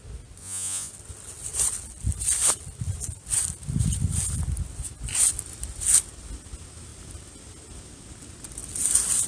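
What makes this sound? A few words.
footsteps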